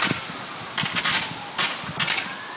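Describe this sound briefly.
Consumer fireworks going off: a spark fountain hissing while shots fire into the air, giving sharp, irregular pops and crackles in quick clusters.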